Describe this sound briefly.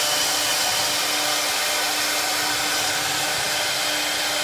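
Spindle of a 4-axis swinging-head CNC router running steadily while it carves a white foam block: one steady whine over the hiss of the cutting.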